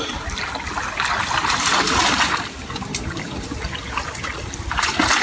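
Fast-flowing river running, a steady rush of water that swells for a second or so. Near the end come a few sharp knocks and rustles as the phone filming is swung about.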